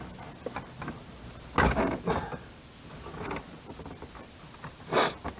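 Hands working on a car's steering column and its plastic trim: a sharp knock about one and a half seconds in, a few small clicks, and a short, softer rustle near the end.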